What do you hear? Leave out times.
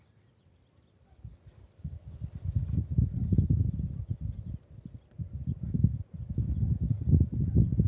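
Wind buffeting the phone's microphone.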